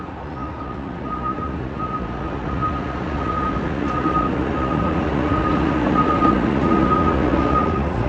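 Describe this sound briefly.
Vehicle backup alarm beeping: evenly spaced high-pitched beeps. Under it an engine rumbles and grows gradually louder.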